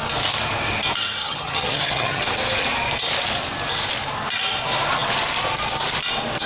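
Shredded lotus stems, pork and chicken tossed by hand in a stainless steel mixing bowl: a steady wet, crisp rustling, with a few sharp clicks against the bowl.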